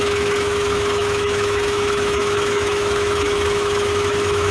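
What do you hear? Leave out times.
Drill press running steadily at about 580 RPM with a constant hum, its 40 mm toy wheel cutter boring through hardwood, with the steady rush of a blower hose clearing the chips from the cut.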